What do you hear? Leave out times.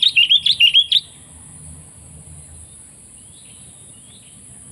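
Sooty-headed bulbul (kutilang) calling in short bursts of quick chirps.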